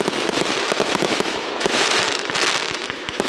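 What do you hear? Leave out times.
Fireworks display with aerial shells bursting one after another, dense crackling and many sharp bangs and pops without a break.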